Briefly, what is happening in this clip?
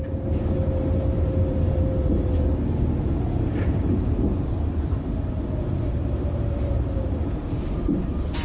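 City bus interior running noise: a steady low rumble with a whine that rises and falls in pitch as the bus speeds up and slows.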